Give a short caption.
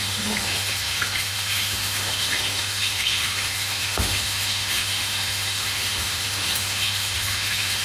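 Fish steaks sizzling in oil in a frying pan, a steady hiss.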